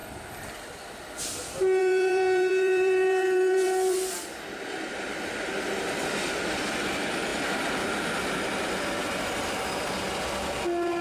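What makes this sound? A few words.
freight train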